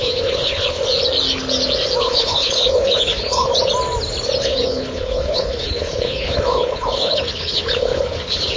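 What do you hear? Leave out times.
A mixed chorus of aviary birds: dense, high chirping over a steady mass of lower calls.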